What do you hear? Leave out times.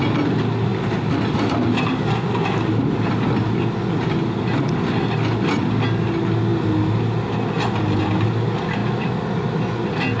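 Case 851EX backhoe loader's diesel engine running steadily under load, its note shifting as the hydraulics work the digging arm. Scattered clunks and scrapes come from the bucket biting into stony soil.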